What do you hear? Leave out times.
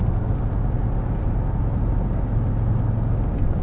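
Steady road and engine noise inside a Chrysler sedan's cabin while it cruises on a highway at about 74 mph: a continuous low rumble, with a few light clicks now and then.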